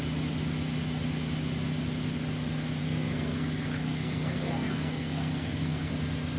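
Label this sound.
engine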